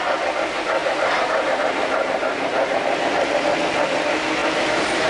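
O-scale three-rail model steam locomotive and freight cars rolling past on the layout track: a steady rumble of wheels and motors with light clicks as the wheels cross the rail joints.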